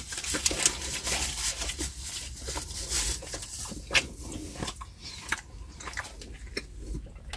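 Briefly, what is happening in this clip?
Paper burger wrapper crinkling and rustling in the hands while a pulled pork burger is bitten and chewed.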